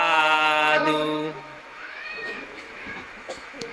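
Chanting voices holding one long, steady note at the close of a Pali Buddhist recitation. The note stops about a second in, a lower voice trails off half a second later, and faint hall sound follows.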